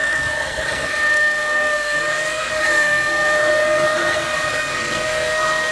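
The hydraulically driven automatic knife grinder of a Fendt Tigo 90XR loader wagon running in its knife cassette, sharpening the steel knives: a steady whine of several tones over a loud hiss.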